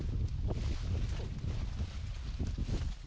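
Wind buffeting the microphone with a continuous low rumble, over leaves and branches rustling and footsteps as people push through dense scrub.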